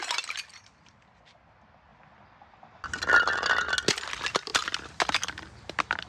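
Glass bottles breaking: a brief clatter, a pause of about two seconds, then a loud shattering burst followed by scattered clinks of glass shards.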